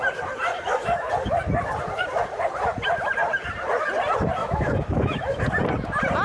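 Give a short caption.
Dogs yipping and whining throughout.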